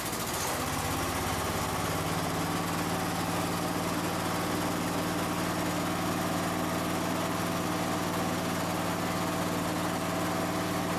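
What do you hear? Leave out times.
Briggs & Stratton four-stroke lawn mower engine being pull-started.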